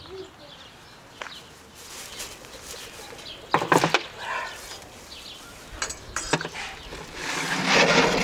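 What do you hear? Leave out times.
Metal lid clinking and scraping onto the rim of a large metal pan.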